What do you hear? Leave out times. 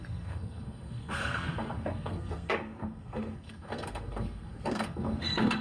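Hand ratchet clicking as bolts on a van's left engine-mount bracket are worked loose.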